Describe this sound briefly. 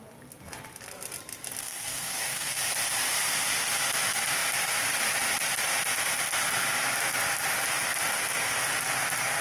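Thin besan sev strands deep-frying in hot oil in a kadai.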